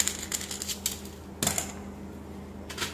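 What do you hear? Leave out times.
Thin metal tool scraping solder residue out of a desoldering gun's glass solder-collection chamber.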